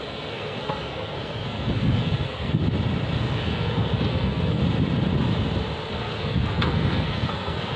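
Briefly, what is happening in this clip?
Heavy diesel engines of Volvo 460 mining tippers and excavators running, with a steady drone and a faint whine that comes and goes. Gusts of wind buffet the microphone throughout.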